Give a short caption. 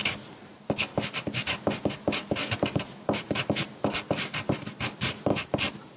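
Wooden pencil writing on paper, close to the microphone: runs of short scratching strokes and ticks of the lead as words and kanji are written.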